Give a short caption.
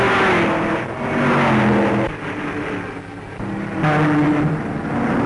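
1930s Grand Prix racing car engines running at high revs, their pitch rising and falling as the cars come past, with a few short dips in loudness between passes.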